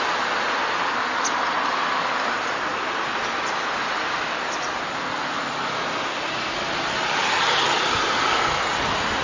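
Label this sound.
road traffic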